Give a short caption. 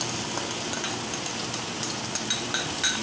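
Cluster beans frying in oil in a non-stick pan.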